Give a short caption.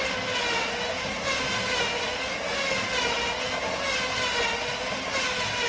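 Star roller's electric motor and turning plastic drum running steadily with a whine that wavers up and down in pitch in a regular rhythm, rice hulls tumbling inside.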